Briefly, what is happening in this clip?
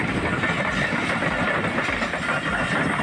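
Pakistan Railways express passenger coaches rolling past at speed: a loud, steady rumble and rattle of wheels running over the rails, with clickety-clack from the rail joints.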